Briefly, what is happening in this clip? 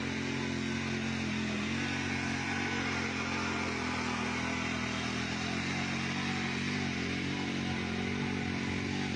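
Mini power tiller's 63 cc four-stroke, air-cooled petrol engine running steadily under load as the tiller is pushed through grassy soil.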